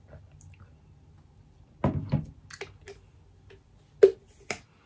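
Plastic shaker cup handled in the hands: a couple of soft knocks about two seconds in and a few light clicks, then two sharp clicks just after four seconds as its flip-top cap is snapped shut.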